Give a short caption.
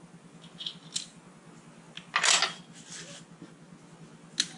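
Scattered small metallic clicks and taps of the fasteners being handled and fitted by hand on a Land Rover Series engine's rocker cover.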